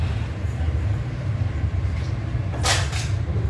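A steady low rumble of background noise, with a brief rushing hiss a little after two and a half seconds in.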